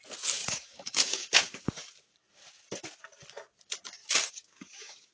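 Cardboard box and its plastic packing strap being handled and pulled at: irregular rustling and scraping with sharp clicks, and a loud knock about one and a half seconds in.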